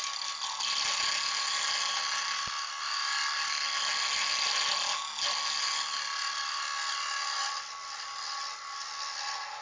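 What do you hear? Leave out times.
Turning gouge cutting the inside of a large red oak bowl spinning on a wood lathe: a continuous rough, hissing scrape of wood being cut away.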